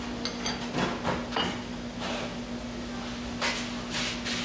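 Eating sounds at a meal: utensils knock and clink against dishes, with one sharp, ringing clink about one and a half seconds in. A few short noisy bursts of eating follow near the end.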